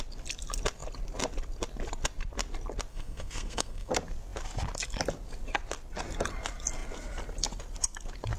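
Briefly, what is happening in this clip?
Close-miked eating: biting and chewing through strawberries, crab sticks and chili-sauced enoki mushrooms, a dense run of small wet clicks.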